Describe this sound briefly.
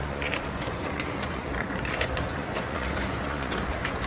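Electric model train running along a tabletop layout track: a steady running noise with scattered light clicks as the cars' wheels roll over the rail joints.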